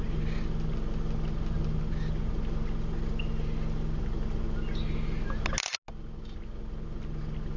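Steady low engine-like hum with faint scattered bird chirps. About five and a half seconds in, a sharp click and a brief total dropout as the Canon PowerShot SX1 snaps a still photo while recording video; the sound comes back quieter and builds up again over the next couple of seconds.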